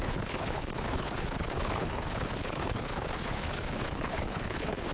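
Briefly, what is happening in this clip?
Steady, loud wind noise on a bike-mounted microphone mixed with the running engine of a Kawasaki ZX-6RR inline-four sportbike at road speed.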